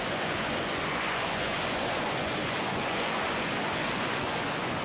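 Military jet fighters' engines at full thrust on a takeoff run: a loud, steady rush of jet noise.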